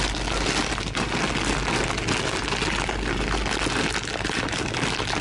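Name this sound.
plastic bag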